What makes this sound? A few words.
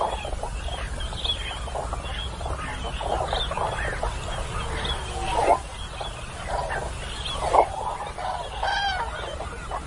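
crane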